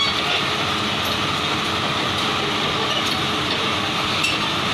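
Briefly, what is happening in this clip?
Komatsu PC200 crawler excavator's diesel engine running steadily as it crawls up the ramps onto a low-loader trailer, its steel tracks clanking.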